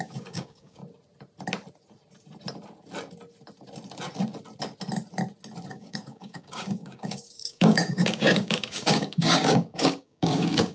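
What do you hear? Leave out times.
Rusty MP5 parts being handled: metal clinking and rattling against metal and against a plastic tub as wire is pulled off them and the parts are set down.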